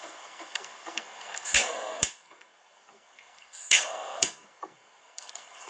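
Disposable lighter lit twice, about two seconds apart: each time a sharp click, about half a second of hiss, and a second click as it is let go. It is being passed over the head of a freshly tied fly.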